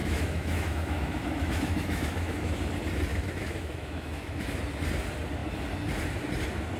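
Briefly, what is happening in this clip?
Freight train of autorack cars rolling past: a steady rumble of steel wheels on rail with repeated clickety-clack over the joints.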